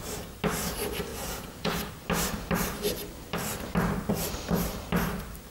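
Chalk writing on a chalkboard: faint sharp taps and short scratches as the letters are drawn, about two strokes a second.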